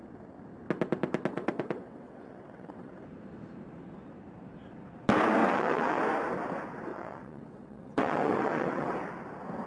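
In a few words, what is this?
attack helicopter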